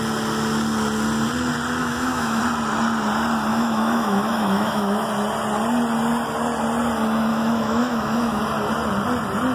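Diesel four-wheel-drive pickup truck's engine running hard at high revs while pulling a weight-transfer sled. The pitch steps up about one and a half seconds in, then wavers up and down as the revs rise and fall.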